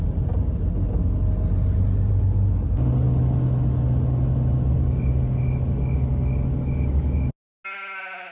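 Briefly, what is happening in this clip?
Steady low rumble inside a moving passenger vehicle, broken by a couple of abrupt edit cuts. It stops suddenly and is followed, after a short break, by several short pitched sounds that waver up and down.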